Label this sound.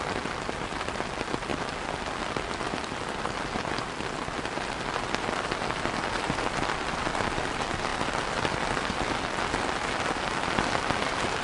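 rain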